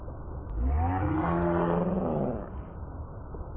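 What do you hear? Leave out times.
A dog yelps and whines in fright several times, in short calls that rise and fall.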